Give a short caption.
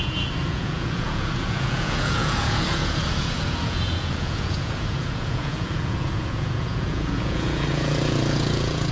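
Steady road traffic noise from passing vehicles' engines, a continuous low hum with no single vehicle standing out.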